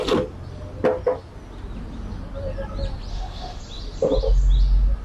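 Clicks and knocks of an inverter welding machine being handled and plugged in, with small birds chirping in a quick series near the middle. A loud low rumble comes about four and a half seconds in.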